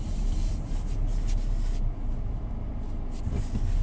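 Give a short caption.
A car being driven, with a steady low road rumble throughout. The engine's hum rises and falls several times as the car speeds up and slows, and short hissing noises come and go.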